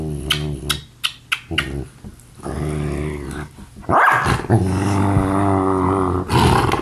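Belgian Malinois grumbling in long, low growl-moans, several drawn-out stretches of a second or more, with a sharp rising cry about four seconds in as the loudest moment. This is an attention-demanding tantrum grumble while being kissed, not aggression. Quick kissing smacks click over it.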